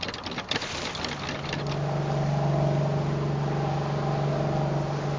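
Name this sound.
boat engine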